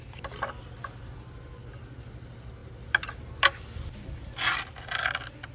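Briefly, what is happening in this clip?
Wooden spoon templates and a ballpoint pen knocking and scraping against a rough wooden plank as spoon outlines are traced onto it.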